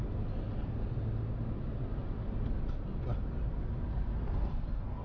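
Steady road and engine rumble inside a moving car's cabin.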